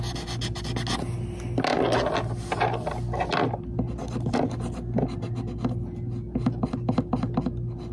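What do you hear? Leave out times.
A pen being rubbed back and forth on paper while colouring, in stretches of scratchy strokes, with a few sharp knocks in between.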